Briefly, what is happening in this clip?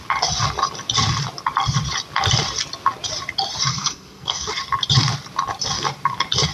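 A hand rubbing salt into cut bitter gourd slices in a bowl: a faint, irregular run of soft crunches and squishes as the wet pieces are pressed and turned.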